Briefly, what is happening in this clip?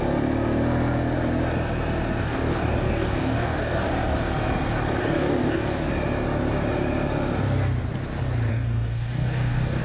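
ATV engine running steadily under throttle while riding a dirt trail.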